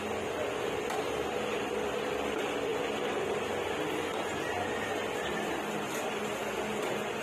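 Steady room hum with about six short, sharp clicks and knocks scattered through it, from toys and their packaging being handled.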